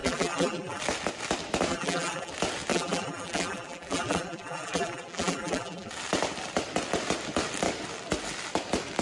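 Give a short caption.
Fireworks going off in quick succession.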